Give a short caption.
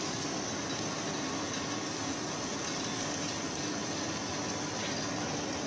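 Twin-screw corn puffing extruder line running: a steady mechanical drone with a faint high steady whine.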